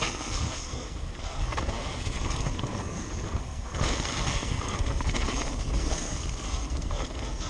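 Mountain bike descending a dirt and gravel trail, heard from a camera mounted on the rider: tyres rumbling and crunching over the ground, the bike rattling and clicking over bumps, with wind on the microphone. It dips briefly about halfway through, then picks up again.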